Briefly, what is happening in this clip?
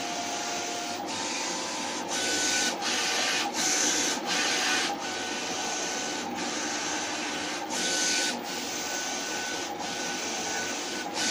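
Homebuilt CoreXY 3D printer's stepper motors whining as they drive the print head around in quick test moves, the pitch changing from one move to the next. The sound drops out briefly between moves many times, with several louder stretches of faster travel.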